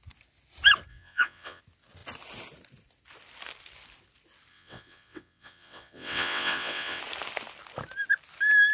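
Young dogs digging at a hole in dry soil and leaf litter: scratching and rustling, two short yelps about a second in, and long high-pitched whimpering whines from near the end.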